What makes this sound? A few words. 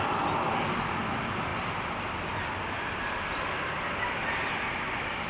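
ambient noise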